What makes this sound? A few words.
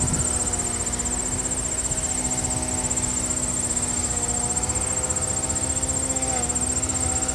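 freight train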